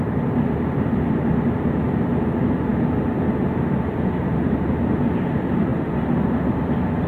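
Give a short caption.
Steady running noise inside a New Flyer transit bus under way: a low hum of engine, drivetrain and road noise, with a faint steady whine.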